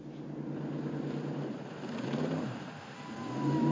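Jet boat's engine running on the river, its pitch briefly swinging up and down about halfway through, then picking up and getting louder near the end.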